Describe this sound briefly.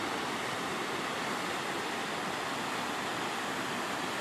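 Water from an overflowing dam rushing down a concrete spillway chute and churning into the plunge pool at its foot: a steady, unbroken rush of white water.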